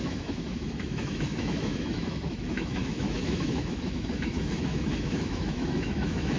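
Norfolk Southern freight train rolling past: a steady low rumble of wheels on rail with faint scattered clicks.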